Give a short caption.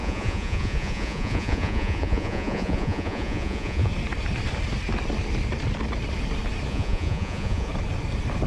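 Steady rushing noise of a mountain bike in motion on a trail: wind buffeting the microphone, with tyre roll and light rattling of the bike.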